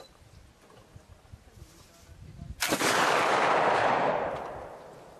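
A single shot from a black powder muzzleloading rifle about two and a half seconds in, with a long, loud report that rolls on and fades over about two seconds.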